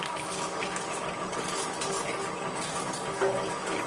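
Twin-shaft shredder running with a steady whine as its steel cutters crack and tear a hollow plastic ball, with irregular sharp cracks and clatter of plastic on the turning blades. A heavier crack comes a little before the end.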